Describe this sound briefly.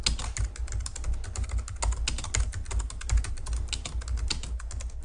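Typing on a computer keyboard: rapid keystrokes in quick runs broken by a few brief pauses.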